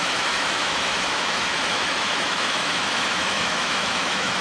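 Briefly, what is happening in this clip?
A freight train of boxcars passing at speed.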